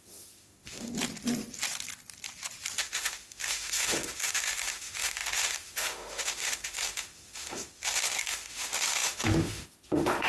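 3x3 speedcube being turned very fast: a rapid run of light plastic clicks and clacks from the layers. About nine seconds in comes a single thump, then a loud stretch of rubbing, handling noise.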